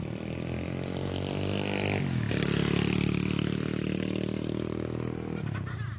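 Stomp 125 cc pit bike's four-stroke single-cylinder engine revving as the bike rides past. The engine pitch drops sharply as it passes, about two seconds in, then the engine thins out as the bike moves away.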